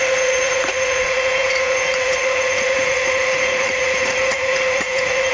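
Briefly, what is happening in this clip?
Kubota backhoe tractor running steadily, a constant high-pitched whine.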